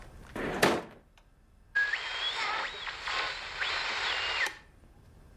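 A kitchen drawer pushed shut with a thud about half a second in. Then a portable radio comes on with static hiss and whistling tones that slide up and down, as when tuning between stations, and it cuts off abruptly about four and a half seconds in.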